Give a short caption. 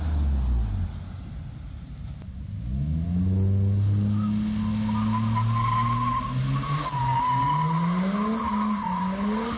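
Toyota Mark II's 1JZ-GTE turbocharged straight-six revving hard while drifting.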